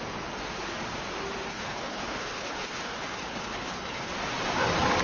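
Steady, even rushing hiss with no distinct events; a louder, fuller sound swells in near the end.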